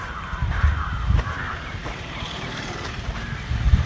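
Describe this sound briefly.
Crows cawing.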